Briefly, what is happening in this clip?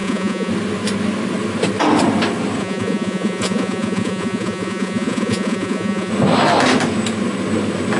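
Steady machinery hum from a tower crane, heard from up in the crane.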